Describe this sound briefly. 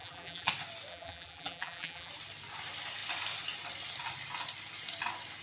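Small sun-dried salted fish frying in oil in a non-stick pan: a steady high sizzle, with scattered short clicks and scrapes as chopsticks turn the fish against the pan.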